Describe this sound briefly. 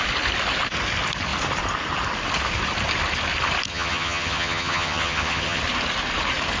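Water pouring from a drain pipe into a concrete irrigation canal, a steady splashing flow. A few sharp clicks are scattered through it.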